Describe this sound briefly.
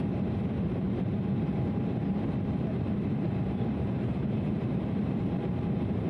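Steady cabin roar of an Embraer 195 climbing out after takeoff, from its GE CF34-10E turbofan engines and the airflow, heard from a seat over the wing. A thin steady tone sits above the deep, even roar.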